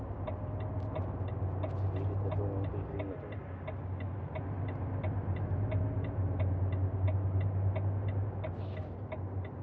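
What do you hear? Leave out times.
Truck engine droning steadily with road noise, heard from inside the cab while driving at speed.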